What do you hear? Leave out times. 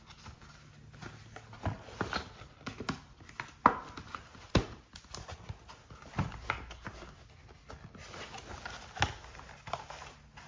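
Screen protector packaging being handled and opened.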